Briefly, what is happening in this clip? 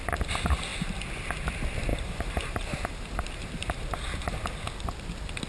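Underwater sound picked up through a GoPro's waterproof housing.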